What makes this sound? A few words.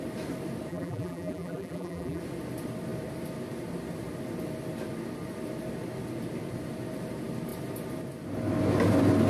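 spatula on wok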